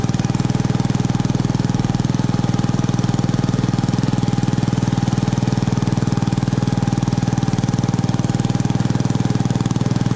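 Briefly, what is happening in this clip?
Homemade garden tractor's 6.5 hp single-cylinder engine running steadily and loudly under load as the tractor pushes wet snow with its front blade.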